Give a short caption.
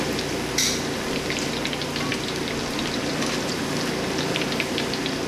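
Coated lobster bites deep-frying in hot oil: a steady sizzle full of small crackles and pops.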